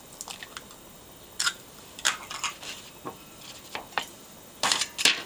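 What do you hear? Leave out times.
Eggs being cracked and tipped from a plastic plate into a stainless steel mixing bowl: scattered sharp taps and clinks of shell, plate, bowl and spoon, some in quick clusters.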